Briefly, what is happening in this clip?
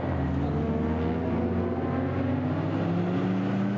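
Nissan Skyline GT-R and R35 GT-R engines accelerating hard away one after another, each engine's pitch climbing through a gear and dropping back at the upshift, with several cars heard at once.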